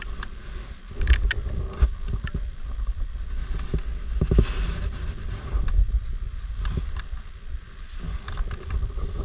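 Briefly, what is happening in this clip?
Wind buffeting an action camera's microphone in uneven gusts, with scattered short clicks and scrapes over it.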